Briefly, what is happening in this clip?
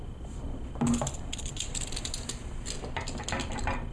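Clicks and taps.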